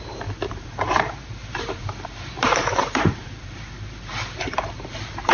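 A few faint clicks and knocks, four spread over several seconds with the loudest near the end, from a baby handling a plastic toy gumball machine.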